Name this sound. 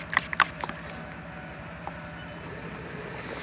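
spoon and bowl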